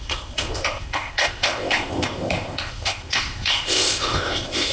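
A man kissing a small dog over and over: a quick run of about a dozen lip smacks, then a softer breathy stretch after about three and a half seconds.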